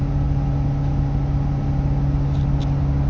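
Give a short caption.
Nova LFS Artic articulated bus's engine idling at a standstill, a steady low hum heard from inside the cabin. A few light ticks sound over it now and then.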